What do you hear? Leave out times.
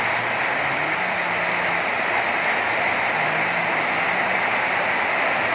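Heavy rain falling steadily: an even, unbroken hiss of drops on wet paving, slate roofs and foliage.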